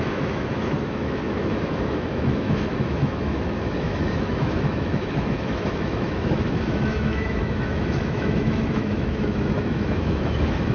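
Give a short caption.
A long freight train's tank cars and covered hopper cars rolling past at low speed: a steady rumble with the repeated clack of wheels over rail joints.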